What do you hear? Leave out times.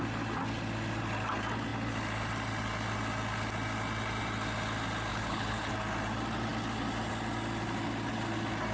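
JCB 210S Series II backhoe loader's four-cylinder Perkins diesel running steadily while the backhoe digs, with a few faint knocks at times.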